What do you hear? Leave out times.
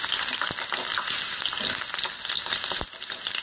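Green chillies frying in hot oil in a pan: a steady sizzle and crackle with scattered sharp pops and stirring.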